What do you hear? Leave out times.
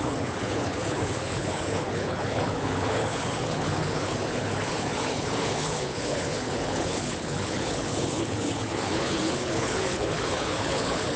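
A field of dirt late model race cars running laps together, their engines giving a loud, steady, unbroken drone.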